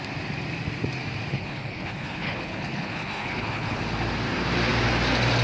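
A motor vehicle's engine running nearby, a steady low hum that grows louder over the last couple of seconds.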